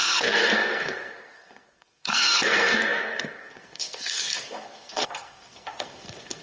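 Power saw making two short cuts through trim strips, each cut starting suddenly with a high whine that dies away over about a second and a half. A few lighter knocks follow near the end.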